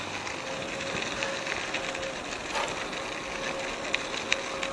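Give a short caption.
Mountain bike tyres rolling over a gravel path: a steady crunching hiss scattered with small ticks from stones, picked up by a GoPro microphone under a foam windscreen.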